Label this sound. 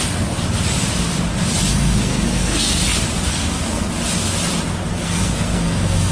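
broom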